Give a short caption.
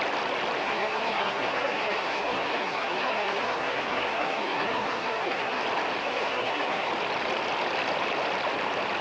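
Shallow stream flowing steadily over stones, a constant, even rush of running water.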